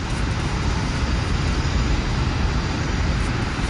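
Steady background noise, a low rumble with hiss and no distinct events, with a faint click just before the end.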